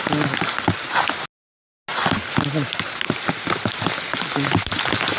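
Water drops tapping irregularly on a makeshift banner shelter after rain, with faint voices in the background. The sound cuts out completely for about half a second near the start.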